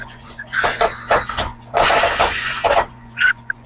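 Noise on a conference-call audio line: a steady electrical hum under scattered crackles, with a burst of hiss about halfway through. The hum cuts off at the end.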